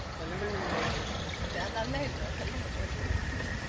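Wind buffeting the microphone as a low rumble, with people's voices talking in the background.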